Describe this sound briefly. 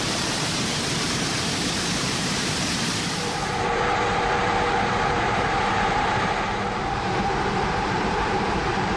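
Steady noise of a trawler's fish-processing deck: water running through the bleeding tank and steel conveyors carrying fish.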